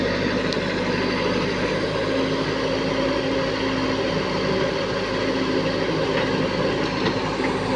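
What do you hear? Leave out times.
Diesel engines of a Case 770 backhoe loader and a Sonalika tractor running together, a steady low engine note that holds level throughout with only slight changes in pitch.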